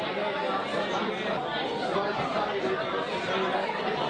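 Crowd chatter: many people talking at once in a room, a steady din of overlapping conversations with no single voice standing out.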